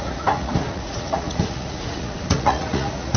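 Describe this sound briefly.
Passenger coaches of a departing express train rolling slowly past, their wheels knocking over the rail joints in irregular clacks over a steady rumble.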